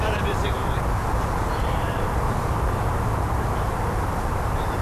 Montreal: Falaise Saint-Jacques (Turcot Int.) - Falaise Saint-Jacques (Turcot Int.)
equipment used: Korg Mr 1000
The Falaise is a patch of green hill that runs along the boundary of NDG. It has been played on for years by residents. Once construction of the remodeled Turcot Int. is complete, access to this green space will be severly or totally comprimised. As it happens, I was able to record a father with his two kids scalling the hill, if you listen closely you can hear the man say that he used to play there 30 years ago.